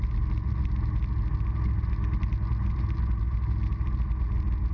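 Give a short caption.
Honda Foreman ATV's single-cylinder four-stroke engine running under way, its pitch drifting slowly up and down with speed, under heavy wind rumble on the front-mounted camera's microphone.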